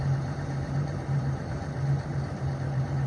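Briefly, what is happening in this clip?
2013 Cat 320EL hydraulic excavator's diesel engine idling steadily.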